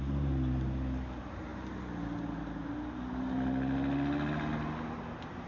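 Audi TT Roadster's engine pulling away and accelerating. It runs fairly steady at first, then the note rises and is loudest about four seconds in, easing off near the end.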